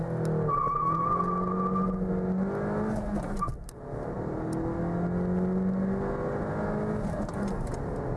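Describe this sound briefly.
2014 Mercedes-Benz A 200's turbocharged 1.6-litre four-cylinder petrol engine at full throttle from a standstill, heard from inside the cabin. The engine note rises through the gears of its six-speed manual, with a brief drop at each upshift.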